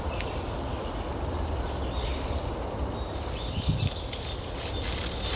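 Outdoor ambience by a ground nest in dry leaf litter: a low steady rumble with faint scattered rustling and clicks, and a soft knock about four seconds in.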